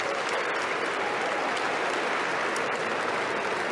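A large banquet audience applauding steadily.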